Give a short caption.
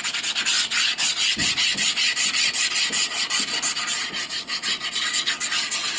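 Flat sanding block, a flat piece of wood wrapped in heavy-duty sandpaper, rubbed back and forth in quick strokes over a laminated wooden piano pinblock to find and level its high spots.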